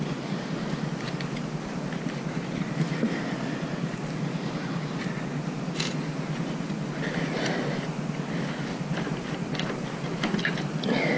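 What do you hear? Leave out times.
A screwdriver and hose clamp being handled on a fibreglass-wrapped motorcycle exhaust pipe: a few scattered small clicks and taps over low background noise.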